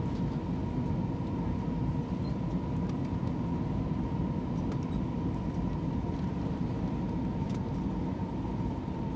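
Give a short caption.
Steady in-cabin noise of an Airbus A320-232 on descent: the low rumble of airflow and its IAE V2500 engines.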